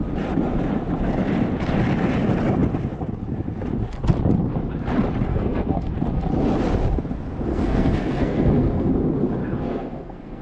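Snowboard sliding and scraping over packed snow, swelling and easing every second or two as the board turns, with wind rushing over the microphone.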